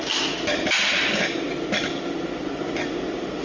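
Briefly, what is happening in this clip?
Metal tools and parts knocking, clinking and scraping on a steel welding table as a wrench, a bent-rod torch holder and a TIG torch are handled.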